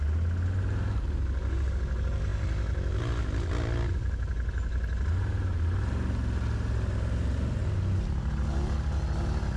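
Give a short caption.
Off-road vehicle engine running loud and continuous, its revs rising and falling as it is ridden.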